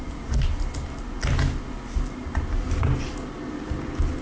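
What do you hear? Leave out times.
Plastic spoon stirring and lifting a wet, glittery blue slime mixture in a plastic tray: irregular sticky clicks and small squishes.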